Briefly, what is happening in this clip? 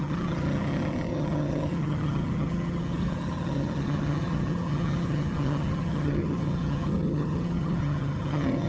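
Dirt bike engine revving up and down as it is ridden around the track, its pitch rising and falling with the throttle.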